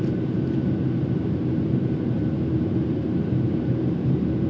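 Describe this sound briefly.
Cabin noise of a Boeing 737-700 in its climb after takeoff: the steady drone of its CFM56-7B turbofan engines and the rushing air.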